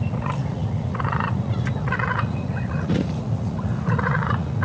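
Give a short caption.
Eastern wild turkeys calling and gobbling again and again in short bursts, over a steady low hum.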